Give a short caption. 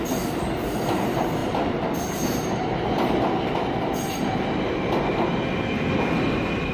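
A New York City subway train runs along the platform and pulls out of the station.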